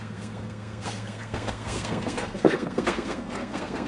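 Two dogs play-fighting on a fabric sofa: irregular scuffling and short snuffling noises, with a louder flurry a little under two and a half seconds in, over a steady low hum.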